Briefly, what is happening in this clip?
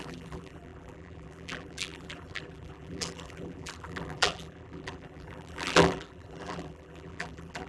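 LG split AC indoor unit being pushed and seated onto its wall mounting plate: a series of plastic-and-metal knocks and scrapes.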